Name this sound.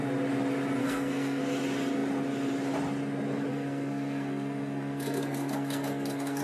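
ratchet strap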